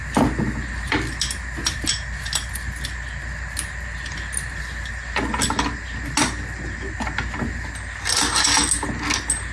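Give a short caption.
Metal clinks and knocks of a strut spring compressor being hooked onto a rear coil spring, irregular and scattered.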